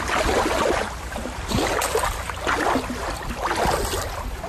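Shallow water lapping and trickling against a rocky shore, with small irregular splashes.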